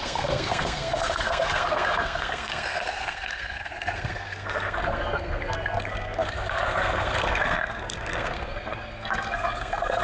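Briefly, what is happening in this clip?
Muffled water sloshing and gurgling around an underwater camera, with an irregular crackle and a steady low hum beneath it.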